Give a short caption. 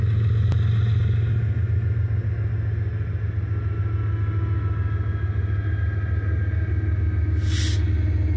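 Diesel-electric freight locomotives (a BNSF ES44DC leading and a Dash 9-44CW trailing) running with a steady, deep engine drone.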